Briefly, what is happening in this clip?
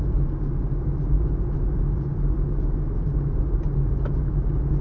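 Honda Fit cruising on an expressway, heard from inside the cabin: a steady low rumble of road, tyre and engine noise.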